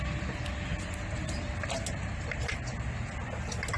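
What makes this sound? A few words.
rooster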